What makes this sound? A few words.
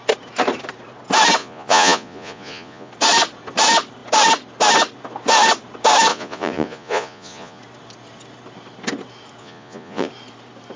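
air drill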